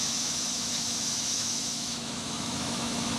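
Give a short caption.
Palm oil mill threshing station machinery running: a loud, steady industrial drone with a constant low hum and a hiss over it.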